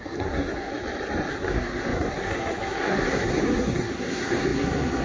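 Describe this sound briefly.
Snowboard sliding and carving down groomed corduroy snow: a steady, rough scraping rumble of the board on the snow.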